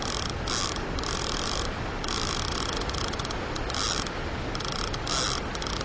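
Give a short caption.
Conventional fishing reel ratcheting in many short, irregular bursts, over a steady low background rumble.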